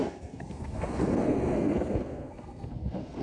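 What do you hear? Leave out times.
Wind rushing over the microphone of a skier going downhill, mixed with skis scraping on packed snow; the rush swells and eases several times.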